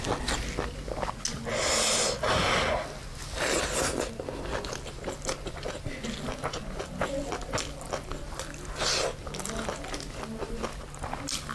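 Close-miked eating sounds: a person biting and chewing food with crunchy bites, amid many small wet clicks of chewing and mouth sounds, with one sharp click near the end.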